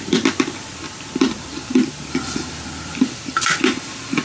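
A person chewing a mouthful of very hard 70% dark chocolate with pieces of dried fruit in it: a dozen or so sharp crunching clicks at irregular intervals.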